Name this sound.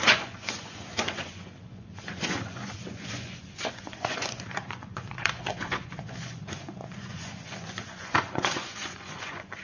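paper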